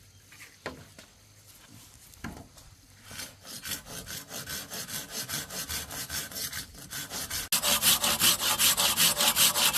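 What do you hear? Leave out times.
A hand pruning saw cuts through a green bamboo pole with rapid back-and-forth strokes.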